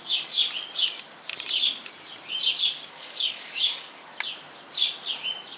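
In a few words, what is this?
sparrow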